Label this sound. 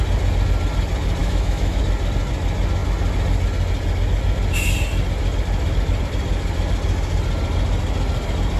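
tow truck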